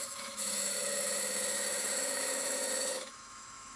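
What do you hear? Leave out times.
Nova wood lathe starting up and running with a steady hum and whine.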